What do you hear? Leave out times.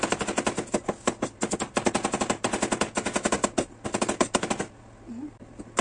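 Cleaver rapidly chopping shallots and garlic on a cutting board.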